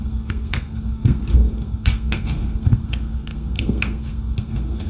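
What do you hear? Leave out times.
Drill pen tapping diamond painting drills onto the canvas: short, sharp clicks at irregular spacing, a few louder than the rest, over a faint steady hum.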